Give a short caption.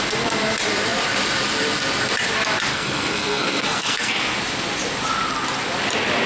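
Indistinct voices of people talking in a large hall.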